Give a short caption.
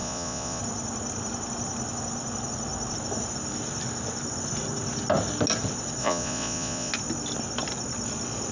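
Steel socket and extension clinking against the 10 mm bolts and the transmission case while the solenoid valve's fasteners are undone.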